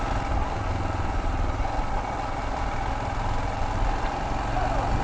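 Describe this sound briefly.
Royal Enfield Himalayan 411's air-cooled single-cylinder engine running steadily while the bike is ridden at low speed through town traffic, with a low rumble of wind on the microphone.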